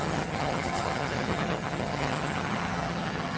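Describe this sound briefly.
Steam locomotive approaching with its train, its sound growing louder.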